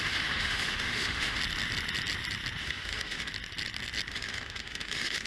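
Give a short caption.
Hood-mounted camera audio overloaded by the Mustang's 428 Cobra Jet big-block V8 running at full throttle down a drag strip, heard as a loud, distorted, steady wall of noise.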